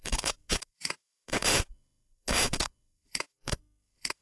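Irregular clicks and short scratchy noises, about a dozen in a few seconds, with dead silence between them.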